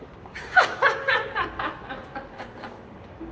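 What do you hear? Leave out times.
A woman laughing in two bouts, each a quick run of short 'ha' sounds that slide down in pitch.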